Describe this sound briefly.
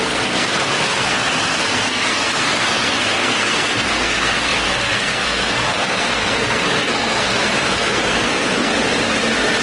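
Model train running on layout track.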